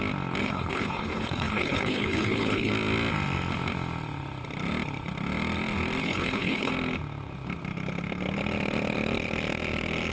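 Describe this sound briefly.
Dirt kart engine heard onboard while racing, its pitch repeatedly dropping as the driver lifts for a corner and climbing again as the throttle is opened.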